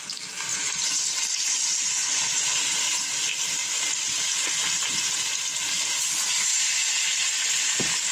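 Raw desi chicken pieces sizzling steadily as they are laid into a hot pot to be lightly fried.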